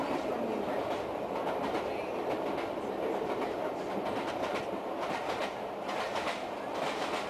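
Running noise of a moving railway carriage: a steady rumble with wheels clicking over rail joints, the clicks coming more often in the second half.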